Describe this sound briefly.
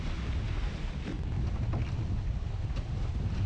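Wind buffeting a GoPro's microphone on a foiling A-Class catamaran sailing at speed, a steady low rumble, with water hissing past the hulls and rising now and then in brief louder stretches.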